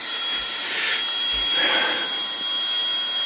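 KTM 690 electric fuel pump running dead-headed against a pressure gauge: a steady whir with a thin high whine that comes in about half a second in. Pressure builds slowly, which the mechanic takes as the sign of a failing pump with unsteady output.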